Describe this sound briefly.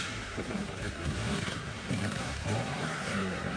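Enduro motorcycles revving hard as they pass one after another on a dirt forest track, the engine pitch rising and falling repeatedly, with spectators' voices mixed in.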